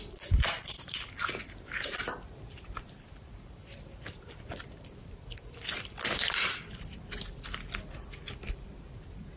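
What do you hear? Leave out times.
Glossy red slime being pulled from its tub and worked by hand: sticky crackling and popping in two bursts.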